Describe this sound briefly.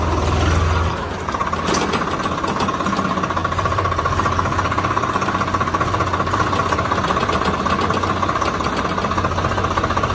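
Tractor diesel engine running.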